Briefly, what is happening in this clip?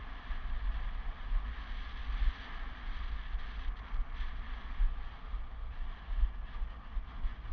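Wind buffeting an action-camera microphone on a mountain bike rolling fast down a dirt and grass track, with a steady hiss of tyre noise underneath.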